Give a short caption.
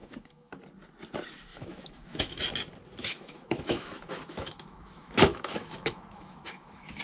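Cardboard Funko Pop box and its clear plastic tray being handled and opened: scattered taps, knocks and scrapes.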